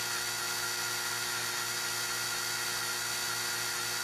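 Cordless drill turning slowly, about 350–400 RPM, as a solid carbide bit cuts into a hardened grade 8 steel bolt: a steady whine from the drill's motor and gearbox.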